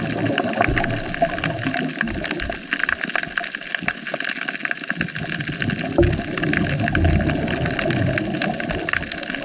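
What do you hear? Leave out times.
Underwater ambience on a coral reef: a dense, continuous crackle of short clicks over a steady hiss.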